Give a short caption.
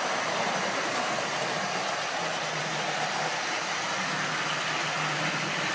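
Triang or Lima model railway trains running on the layout track, a steady electric-motor whir and wheel rumble with a low buzz.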